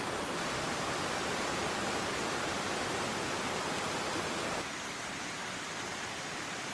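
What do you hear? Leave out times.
Steady rushing noise like running water.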